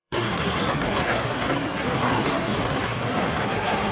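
Outdoor city ambience that cuts in abruptly: a steady wash of road traffic with faint voices in the distance.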